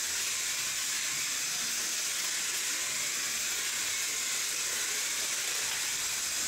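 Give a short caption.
Steady faint background hiss with no distinct events.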